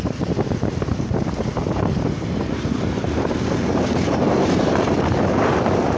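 Wind buffeting the microphone of a moving motorcycle, with the motorcycle's engine running underneath. The wind noise grows louder from about three and a half seconds in.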